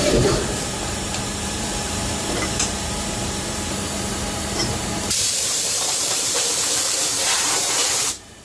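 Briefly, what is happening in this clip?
CNC milling machine finishing a spiral pocket with an end mill: a loud steady hiss from the air-blast nozzle over the cut, with a steady high whine.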